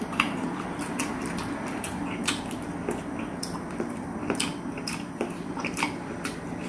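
Close-up mouth sounds of a person chewing soft fish cake (eomuk): small wet clicks and smacks scattered throughout, after one brief louder noise right at the start.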